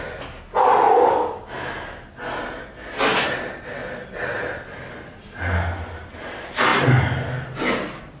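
A man breathing hard after a set of burpees, deep gasping breaths about once a second, the loudest about a second in.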